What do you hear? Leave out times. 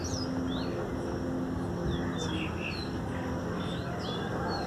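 Small caged songbird singing a quick, continuous run of short chirps and whistled notes, some sliding up and some sliding down in pitch.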